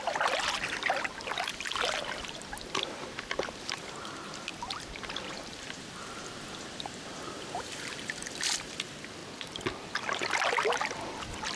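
Water sloshing and splashing around a person's legs wading through shallow lake water, in irregular bursts with a quieter stretch in the middle.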